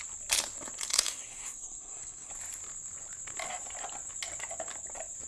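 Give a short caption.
A person eating golgappa (crisp pani puri shells): scattered short crunches and mouth clicks over a steady high-pitched whine.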